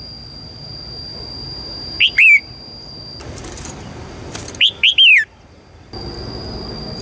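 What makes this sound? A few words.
bulbul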